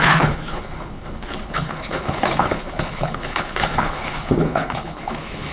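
A foam wet-use sleeve being worked by hand over the plastic filter cage of a Titan wet and dry vacuum: scattered light clicks and taps of plastic, with foam rubbing in between, the sharpest knock just after the start.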